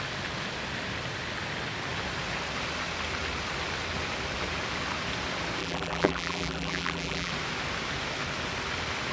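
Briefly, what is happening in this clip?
Steady rushing outdoor noise, like wind or moving water.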